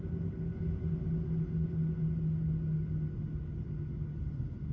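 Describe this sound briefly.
Jet airliner engines heard from inside the cabin while the plane taxis on the ground.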